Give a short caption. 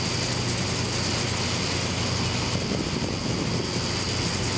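Pull-type John Deere 360 combine harvester threshing grain while towed by a Case IH 1056 XL tractor: a steady mechanical drone of the working combine and the tractor's engine, with a steady high whine over it.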